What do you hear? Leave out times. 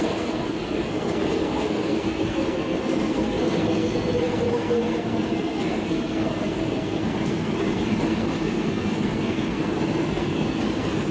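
A 7 line subway train of R188 cars pulls into an underground station and runs along the platform.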